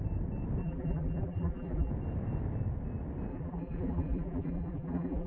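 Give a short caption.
Loud wind rushing over the microphone of a paraglider in flight.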